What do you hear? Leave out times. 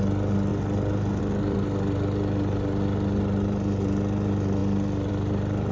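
Walk-behind gasoline lawn mower's small single-cylinder engine running at a steady speed while being pushed across grass.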